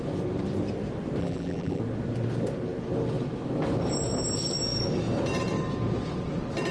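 Gotha T2-62 two-axle tramcar running along street track, heard from inside: a steady rumble of wheels and motor, with brief high-pitched squeals from the wheels on the rails about halfway through and again near the end.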